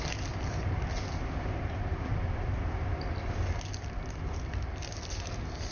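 A plastic snack packet crinkling in several short bursts as a hand rummages in it, over a steady low rumble inside a train carriage.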